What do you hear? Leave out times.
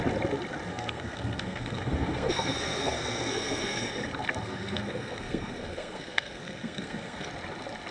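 Scuba diver's regulator breathing heard underwater through a camera housing.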